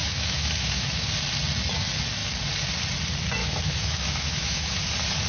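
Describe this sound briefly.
Sliced onions and bell pepper strips sizzling in oil in a nonstick frying pan, stirred and tossed with a wooden spatula, with small scrapes and taps of the spatula on the pan.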